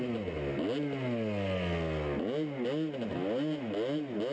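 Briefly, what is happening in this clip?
Dirt bike engine revving up and down over and over as the rider works the throttle through deep snow drifts.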